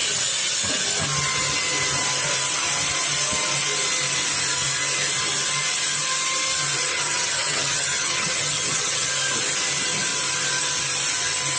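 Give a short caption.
Steady workshop noise: a continuous hiss.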